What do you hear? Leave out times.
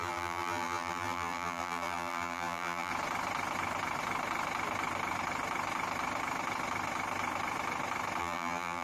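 A steady engine running at an even speed.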